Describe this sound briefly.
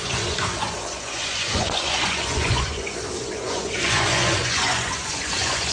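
Water running steadily from a tap into a bathtub with a cat standing in it.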